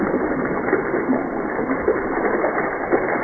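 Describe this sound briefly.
Water poured from a jug over a dog's back, splashing and dripping onto a concrete floor as a dense, crackly patter.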